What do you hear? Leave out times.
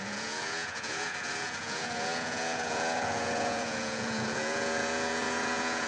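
1996 Polaris XCR triple snowmobile's three-cylinder two-stroke engine revving hard while the sled spins donuts in snow.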